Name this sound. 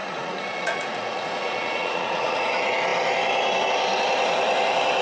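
RC model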